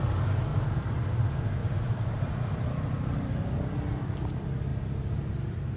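Steady low rumble of a motor vehicle engine running, easing slightly toward the end.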